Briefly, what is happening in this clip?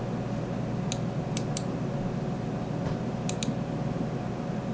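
Computer mouse button clicks, about eight in all, some in quick pairs, over a steady low electrical hum.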